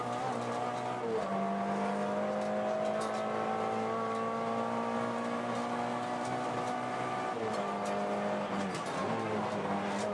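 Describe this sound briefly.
Volkswagen Golf II GTI 16V rally car's 16-valve four-cylinder engine heard from inside the cabin, held at high revs along a straight with quick gear changes.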